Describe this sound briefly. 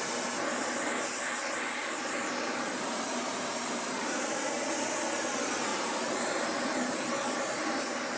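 Gas torch flame hissing steadily as it heats a cast bearing hub for a braze repair.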